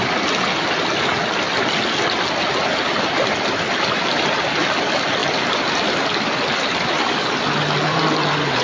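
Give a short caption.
Shallow, rocky river running fast over stones: a steady, unbroken rush of water.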